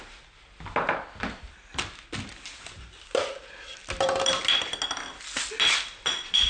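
Kitchen clatter of crushed nuts tipped from a ceramic bowl onto a plate, then a metal can handled and set down on the food: a run of irregular knocks and clinks, a few of them ringing briefly.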